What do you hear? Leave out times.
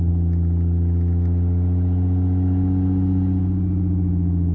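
Toyota Soarer's single-turbo 2JZ straight-six pulling along at steady revs while being driven.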